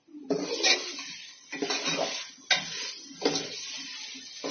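A ladle stirring chicken through thick masala gravy in a metal pot, scraping and knocking against the pot's side about once a second, over a steady sizzle from the hot pot.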